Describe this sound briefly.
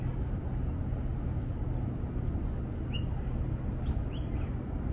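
Birds giving short, scattered chirps over a steady low rumble and hum.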